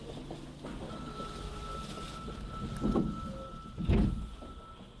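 Subway train sounds: a steady rumble with a thin, high, steady tone that starts about half a second in and stops near the end. Two heavy thumps come about two and a half and three and a half seconds in, the second the louder.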